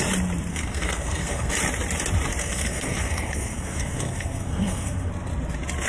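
Car engine idling with a steady low hum, under scattered rustles and clicks of a takeout bag being rummaged through, with a few sharper knocks about two seconds in and near the end.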